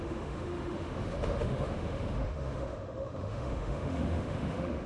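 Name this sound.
forklift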